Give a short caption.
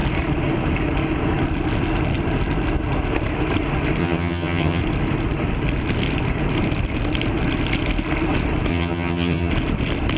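Steady wind rushing over a handlebar-mounted camera's microphone on a road bike riding at speed.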